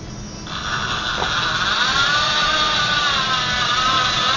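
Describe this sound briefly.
Electric motor and gearbox of a six-wheel-drive RC scale crawler whining.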